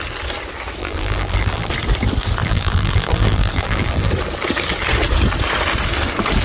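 Bicycle rolling over a rough path: irregular rattling knocks over a low rumble of wind on the microphone, with the loudest knock near the end.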